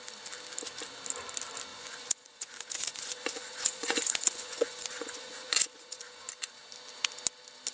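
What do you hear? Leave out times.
Small irregular clicks, taps and scrapes of plastic parts being handled as the tender of a Roco BR 01 104 model steam locomotive is uncoupled, unscrewed and its plastic body pulled off the chassis.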